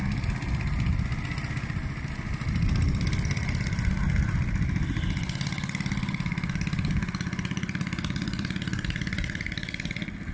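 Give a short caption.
Long-tail boat engine running steadily as the boat moves along the canal.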